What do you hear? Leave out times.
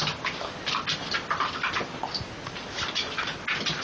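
Scattered faint clicks and taps, irregular in timing, from a Bengal kitten and a Rhodesian Ridgeback puppy playing together.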